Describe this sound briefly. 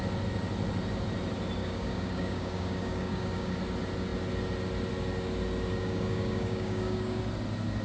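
Gildemeister Twin 65 CNC turning and milling center running, with coolant spraying in the work area: a loud, steady mechanical hum with several held tones over a hiss.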